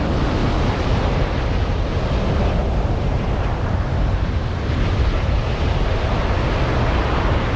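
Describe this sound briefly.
Ocean waves breaking and washing up the sand at the shoreline.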